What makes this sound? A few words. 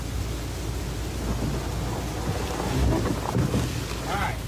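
canoe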